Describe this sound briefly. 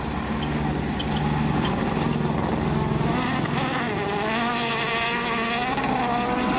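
Rally car engines revving hard and shifting gears on a gravel stage.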